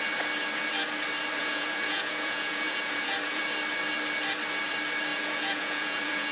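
CNC Taig mini lathe running while it machines brass stock: a steady motor hum with a few high, even tones over it, and a faint tick about once a second.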